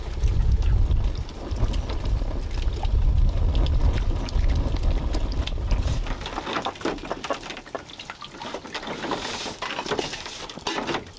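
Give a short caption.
Wood fire crackling and hissing.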